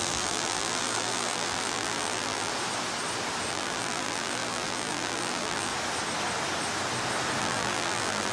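Steady outdoor background hiss with no distinct event.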